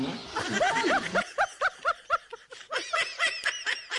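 Laughter in a quick run of short ha-ha syllables, about five a second, rising higher in pitch about three seconds in.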